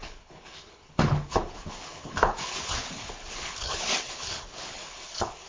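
Knife cutting a white onion on a wooden cutting board: quiet slicing, with a few sharp knocks of the blade on the board.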